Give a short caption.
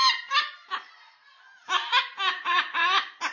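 Amazon parrot mimicking human laughter: several bouts of rapid ha-ha-ha laughing with short pauses between them.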